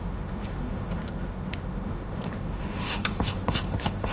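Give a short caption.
Crunchy chewing close to the microphone.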